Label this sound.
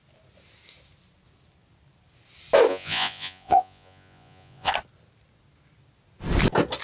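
car tyre crushing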